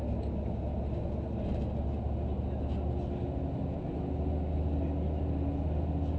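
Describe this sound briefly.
Articulated city bus on the move, heard from inside the passenger cabin: a steady low drone of engine and road noise with a faint engine hum above it.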